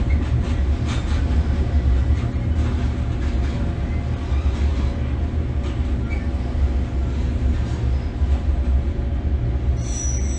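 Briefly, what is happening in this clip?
Electric freight locomotive heard from its cab, running along the track with a steady low rumble and several steady hums.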